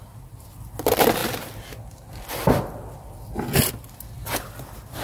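Short gritty crunches and scrapes of a stone and lime mortar being handled in a wall void by gloved hands: four or so separate scrapes, the loudest about half a second in and near the middle.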